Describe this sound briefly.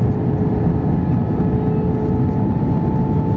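Steady cabin drone of an Airbus A321-212 in flight, the noise of its CFM56 engines and the airflow heard from a window seat, with a faint humming tone that shifts slightly in pitch now and then.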